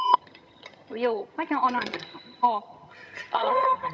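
A loud, steady censor bleep tone, about half a second long, right at the start, then people chattering in Mandarin.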